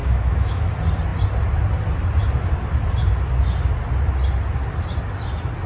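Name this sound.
bird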